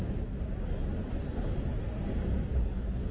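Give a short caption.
TTC Line 2 subway train running at speed, a steady loud rumble of wheels on rails heard from on board.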